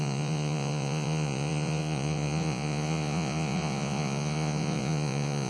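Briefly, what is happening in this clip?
Kenworth T800's Cummins diesel engine running steadily under engine brake (Jake brake) while the truck descends a long mountain grade, heard from inside the cab; its pitch drifts slightly up and down.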